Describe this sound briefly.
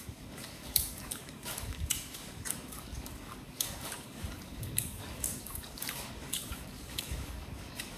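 Close-up eating sounds: chewing and biting with irregular crisp clicks and crunches over soft low thumps.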